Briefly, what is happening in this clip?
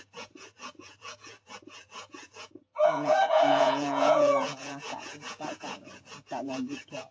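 Coconut flesh being grated by hand on a flat metal grater.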